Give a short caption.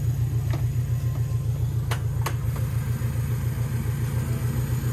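Car engine running steadily with a fast, even pulse and no revving; it is running again after repair work.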